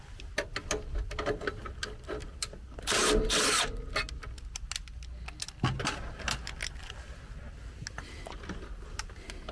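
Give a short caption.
Clicks, taps and rattles of tools and sheet-metal panels while a furnace control board is unscrewed, broken by short whirring bursts of a power driver running screws out.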